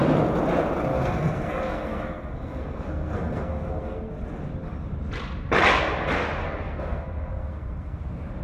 Köln, Deutz - skaters
skaters practising alongside building, creating interesting revererations between the concrete ceiling and ground
(Olympus LS5, Primo EM172 binaural)
Cologne, Germany, 17 May 2012, 17:10